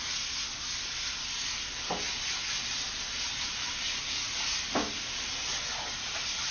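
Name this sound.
water spray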